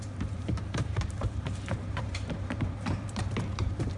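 A sheep's hooves clicking and tapping irregularly on the hard floor of its pen as it paces about.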